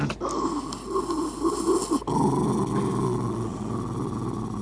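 Small curly-coated dog growling with teeth bared while being hugged and kissed: a continuous low growl, broken by two short pauses. The owner takes it as morning grumpiness.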